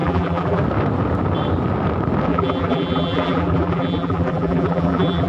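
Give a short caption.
Motorcycle riding at speed, around 70 to 85 on the speedometer: wind rushing hard over the microphone over steady engine and road noise.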